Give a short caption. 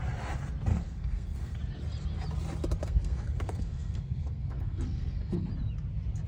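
Handling noise from a phone filming up close: a steady low rumble with scattered knocks and rustles.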